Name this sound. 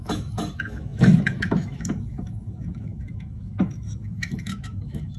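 screwdriver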